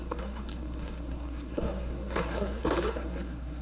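Handling noise of paper and plastic: short rustles and light taps as a printed manual and a CD in a plastic sleeve are handled and put down, with the loudest rustles about two and a half and three seconds in. A steady low hum runs underneath.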